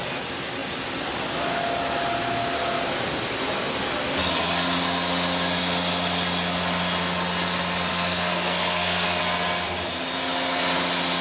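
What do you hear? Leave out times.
A Milltronics BR60IL CNC mill's 3-inch six-insert face mill cutting cast iron, with the spindle at about 880 rpm. Each cutting stretch is a steady hum of several tones.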